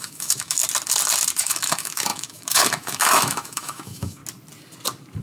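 Foil wrapper of a Donruss Elite trading-card pack crinkling and tearing as it is ripped open by hand, in crackling bursts over about three seconds. A few faint rustles follow as the cards are drawn out.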